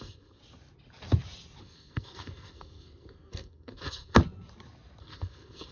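Dough being kneaded by hand in a large stainless steel bowl: irregular dull thumps and knocks of the dough and the bowl, loudest about a second in and again past four seconds.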